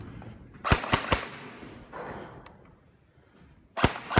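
Airsoft rifles firing: three sharp shots in quick succession about half a second in, then another rapid string of shots near the end, each echoing in a large concrete room.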